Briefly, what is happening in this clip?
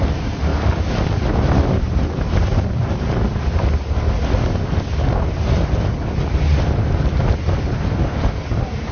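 Speedboat running fast through the sea: a steady rush of water and spray along the hull, with heavy wind buffeting on the microphone.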